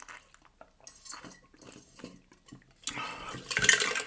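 Water sipped through the straw of a large insulated tumbler, with small sucking and swallowing clicks. Near the end comes a louder noisy rush lasting about a second and a half.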